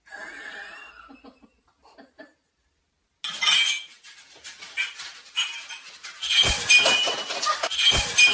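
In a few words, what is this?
shock stick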